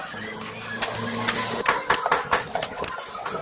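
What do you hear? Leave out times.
Irregular small clicks and taps of hands and a tool working a rubber fuel hose onto a metal fuel line and its fittings in a car's engine bay.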